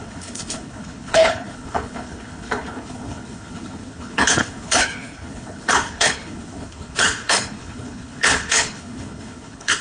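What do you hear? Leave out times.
Cutlery and ceramic plates clinking and knocking on a tiled counter as food is handled, in scattered sharp taps, a few of them ringing briefly.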